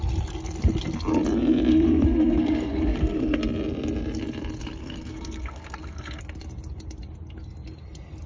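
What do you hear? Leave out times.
Oil, fuel and water condensate from the PCV system draining out of a UPR dual-valve oil catch can in a thin stream into a plastic pitcher.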